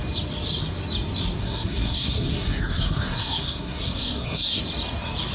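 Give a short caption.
Small birds chirping in quick, repeated high calls.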